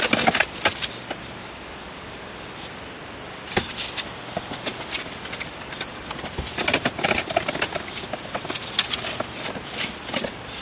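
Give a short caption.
End-grain hardwood strips of maple, walnut and padauk clacking and knocking as they are handled and set down on a clamp rack for gluing. The knocks come in three short clusters, with single clicks between them, over a steady high whine.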